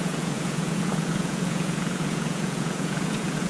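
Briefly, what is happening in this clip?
An engine running steadily: a continuous low drone under an even hiss.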